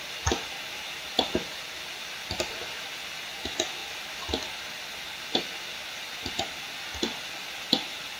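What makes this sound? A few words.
mouse and keyboard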